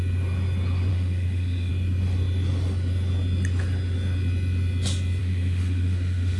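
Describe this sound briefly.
Power Macintosh G4 'Yikes' tower running as it boots, now that its loose IDE connector has been reseated: a steady low hum and whir of its fan and drives.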